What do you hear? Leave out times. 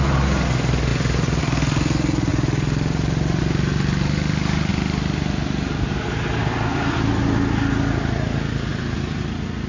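Motor vehicle engines passing.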